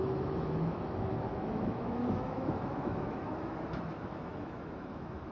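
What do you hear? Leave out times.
Konstal 13N vintage tram passing close and pulling away, its motors whining and rising in pitch as it accelerates over the rails.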